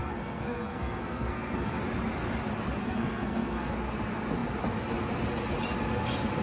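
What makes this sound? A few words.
train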